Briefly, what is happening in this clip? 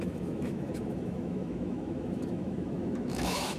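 A steady mechanical whir runs throughout.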